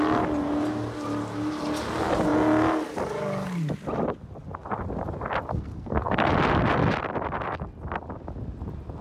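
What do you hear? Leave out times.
Dodge Charger's V8 revving hard through burnouts and donuts, rear tyres spinning and squealing on the asphalt.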